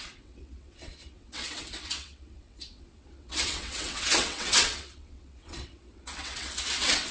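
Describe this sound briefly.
Handling noises: intermittent rustling and short light knocks of things being moved about, in several bursts.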